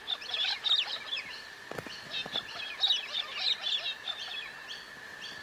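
Many birds chirping and calling in quick, overlapping high notes, over a steady high hum.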